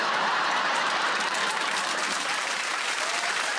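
Studio audience applauding, breaking out suddenly and holding steady as a dense patter of many hands clapping.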